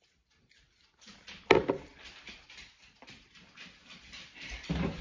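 A drinking glass set down on a kitchen counter with one sharp knock, followed by scuffing, clattering and thuds of someone moving about, with a heavier thump near the end.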